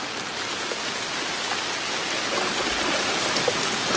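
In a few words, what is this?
rain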